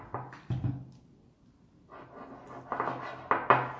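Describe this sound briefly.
Slime being stirred with a spatula in a glass bowl.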